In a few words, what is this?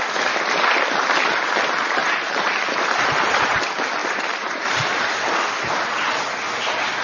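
applause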